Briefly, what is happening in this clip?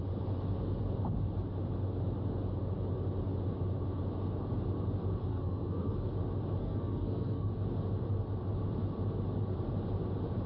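Steady drone of a car cruising at motorway speed, heard from inside the cabin.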